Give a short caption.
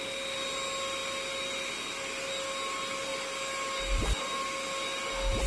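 Denpoo HR-8003 vacuum cleaner switched on.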